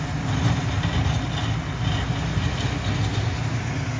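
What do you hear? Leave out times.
Tractor engine working a snowplow, a steady low hum that slowly fades.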